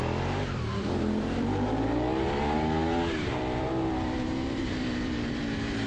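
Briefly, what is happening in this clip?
Aprilia Tuono V2 motorcycle engine heard from the rider's seat.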